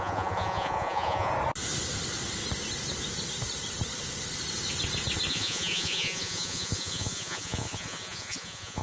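Steady hiss of a portable gas camping stove's burner under a frying pan of flatbread. A short, rapid bird trill comes about five seconds in. A lower rushing noise in the first couple of seconds cuts off abruptly.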